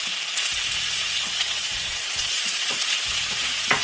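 Chopped onion, tomato and spring onion sizzling steadily in a little vegetable oil in a nonstick stir-fry pan, with scattered crackles and one sharper click near the end.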